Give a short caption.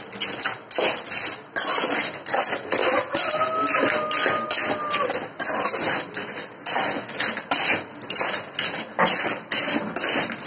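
Clams in their shells being stirred with a metal spoon in an aluminium wok: the shells clatter and scrape against each other and the pan in quick, irregular strokes.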